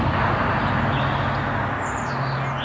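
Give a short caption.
Birds chirping.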